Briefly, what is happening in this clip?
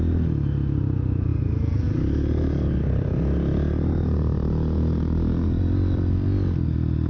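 Off-road dirt bike engine running hard during a hare scramble ride, its pitch rising and falling with the throttle.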